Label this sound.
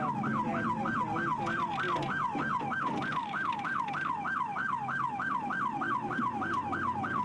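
police siren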